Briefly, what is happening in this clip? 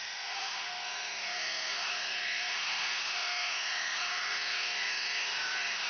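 Electric hair trimmer buzzing steadily as it shaves body hair off the belly.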